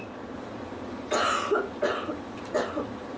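A person coughing: a short run of coughs, the first and loudest about a second in, with a few weaker ones after it.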